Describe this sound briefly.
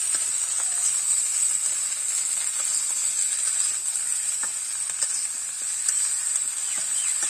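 Chopped flat beans and other vegetables sizzling in oil in an open aluminium karai over a wood fire.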